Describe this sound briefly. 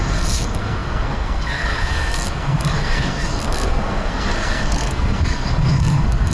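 Spinning reel being cranked to retrieve a lure, a mechanical whir that comes in short spells over a steady low rumble.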